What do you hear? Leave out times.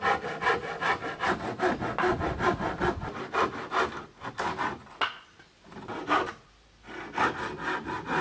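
Hand saw cutting wood in quick back-and-forth strokes, stopping briefly several times.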